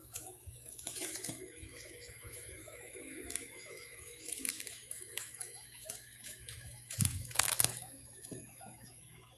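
Clear plastic coin-album pockets crinkling and rustling as coins are handled through them and the album page is moved, with scattered small clicks. The loudest rustle comes about three quarters of the way through.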